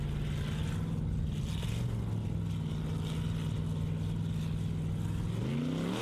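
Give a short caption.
Formula Offroad competition buggy's engine running hard at high revs throughout, with repeated sharp surges of revs that rise and fall.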